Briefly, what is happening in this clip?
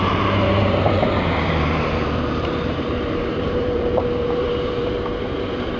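Steady storm noise of rain and wind heard through a window glass.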